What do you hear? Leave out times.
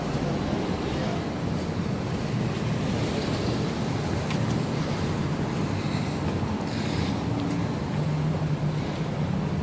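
Downtown street ambience.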